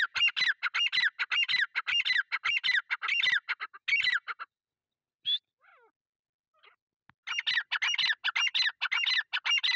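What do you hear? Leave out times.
Grey francolin calling.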